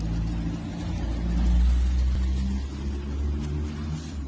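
A motor vehicle's engine running with a low, steady hum that swells about one and a half seconds in and then eases off.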